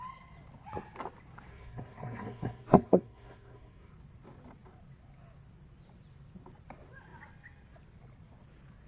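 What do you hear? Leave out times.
Steady high insect drone.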